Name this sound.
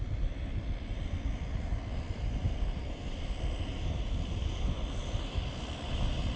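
turboprop aircraft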